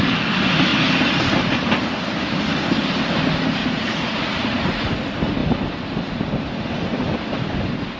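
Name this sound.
steam train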